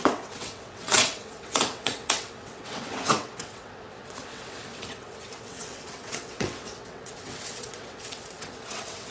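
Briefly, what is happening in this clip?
Cardboard parcel being unpacked by hand: packing tape peeled off, box flaps and plastic bubble wrap crinkling as wrapped items are lifted out.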